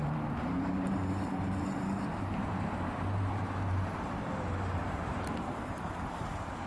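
Outdoor city ambience: a steady wash of distant road traffic with a low engine drone that wavers in pitch.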